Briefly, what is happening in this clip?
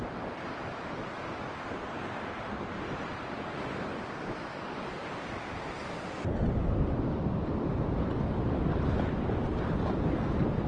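Ocean surf washing and breaking, with wind buffeting the microphone.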